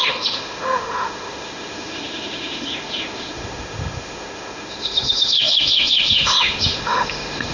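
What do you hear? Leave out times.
Songbird singing.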